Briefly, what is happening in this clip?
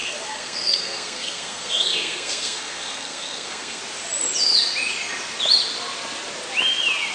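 Several birds chirping.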